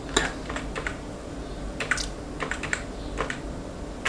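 Typing on a computer keyboard: irregular keystroke clicks, some in quick runs of several keys, as a terminal command is entered.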